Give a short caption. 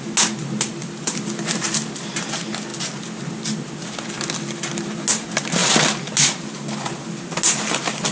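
Light plastic clicks and knocks as a small electric blade coffee grinder and paper filters are handled.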